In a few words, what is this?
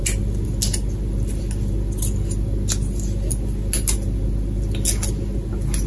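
cable handling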